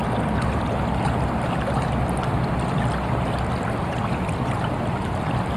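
Creek water flowing over a shallow bed: a steady, even rush with no distinct events.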